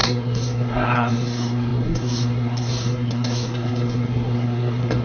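Long-handled brass-bristle brush sweeping the floor of a hot wood-fired pizza oven: a run of scratchy strokes about every half second, over a steady low hum.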